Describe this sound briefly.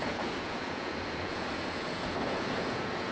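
Steady hiss and hum of factory machinery, with occasional sharp metallic clanks from steel snack trays and a large cabinet door being handled; the loudest clank.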